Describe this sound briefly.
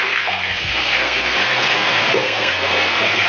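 Steady rushing hiss from cooking at the stove while boiled pieces are lifted out of a steaming pot into a metal colander.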